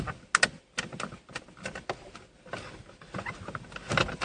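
Plastic ashtray drawer of a Renault Twingo's centre console being pushed and fitted back into its slot: a string of irregular light clicks and knocks of plastic on plastic.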